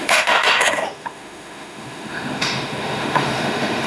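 A quick run of four sharp clicks about a second in, from keys on a laptop being pressed.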